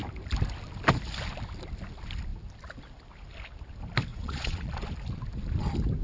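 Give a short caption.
Wind buffeting the microphone and water washing against a kayak hull on choppy open sea, with a few sharp clicks.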